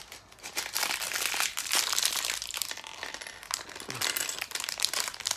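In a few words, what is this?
packaging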